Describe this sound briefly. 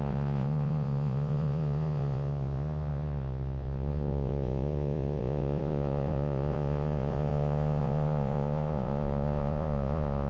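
Kawasaki Versys 650's parallel-twin engine under way, its pitch dropping and climbing again several times as the throttle is rolled off and opened through the curves, with wind rush underneath.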